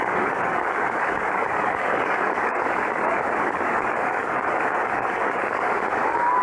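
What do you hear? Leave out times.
Theatre audience applauding steadily.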